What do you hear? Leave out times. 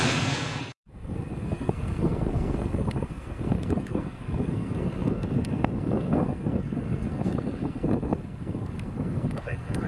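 Boeing 747's four jet engines at takeoff power: a steady roar through the takeoff roll that grows louder and brighter as the aircraft lifts off and passes close, with a fan whine falling in pitch.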